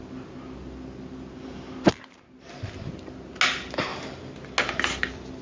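A sharp click about two seconds in, followed by a moment of dead silence, then a few knocks and clatters of things being handled, over a faint steady hum.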